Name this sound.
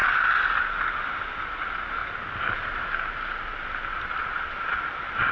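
skis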